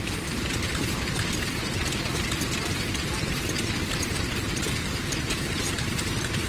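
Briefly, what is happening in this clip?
Yoshida Type D 2.5 hp stationary engine running steadily, driving a straw rope making machine whose gears and mechanism add many light irregular clicks.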